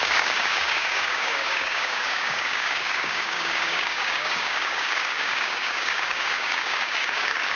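Studio audience breaking into steady applause.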